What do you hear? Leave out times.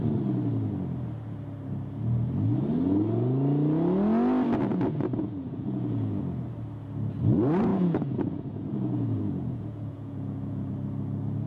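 Lamborghini Huracán LP610-4's V10 with a Supersport exhaust revved while standing still.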